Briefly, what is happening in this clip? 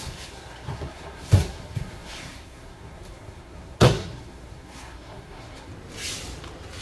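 Aikido practitioners working on a padded dojo mat.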